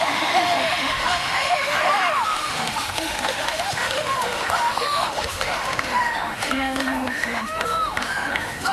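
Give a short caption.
Spectators on the sideline of a youth football game shouting and cheering over one another through a play.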